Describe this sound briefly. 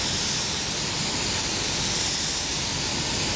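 Compressed-air gravity-feed paint spray gun hissing steadily as it atomises paint onto a car's body panels.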